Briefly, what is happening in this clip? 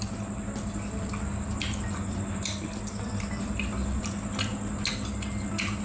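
Close-up eating sounds: wet chewing and mouth smacks, with about half a dozen short sharp clicks from wooden chopsticks and a bowl as noodles are lifted and dipped into broth. Underneath runs a steady low hum and a thin, steady high tone.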